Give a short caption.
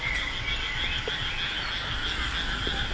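Recorded woodland animal sounds played over a light trail's speakers: frog croaks and many short bird chirps and calls, with a few held whistling notes. A steady low rumble runs underneath.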